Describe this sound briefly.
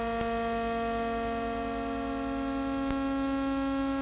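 Millisecond pulsars of the globular cluster 47 Tucanae turned into sound: their pulse rates heard together as a dense chord of many steady tones, a little out of tune, with a few sharp clicks.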